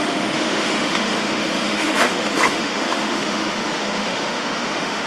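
Steady outdoor background hiss, with two short crackles a little over two seconds in and a few fainter clicks.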